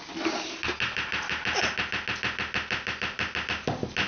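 A rapid, even run of sharp clicks or taps, about eight a second, starting about a second in.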